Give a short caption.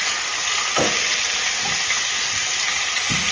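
Chicken pieces sizzling as they fry in a pan, with a few knocks of wooden spatulas turning them.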